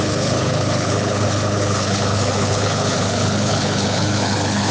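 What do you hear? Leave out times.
Honda HRX217VKA walk-behind mower's single-cylinder engine running under load while its blade cuts thick tall grass with the bagger off, set for rear discharge. The engine note shifts a little in pitch as the load changes.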